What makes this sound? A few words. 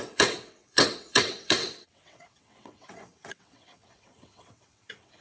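knocking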